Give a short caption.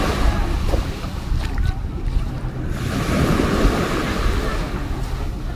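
Small waves breaking and washing up a sandy beach.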